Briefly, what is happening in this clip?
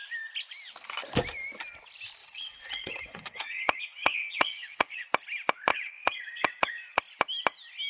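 Small birds chirping, over irregular sharp knocks and clicks.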